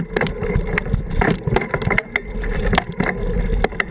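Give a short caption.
Mountain bike riding down a rough dirt and gravel trail, heard from a camera on the ride.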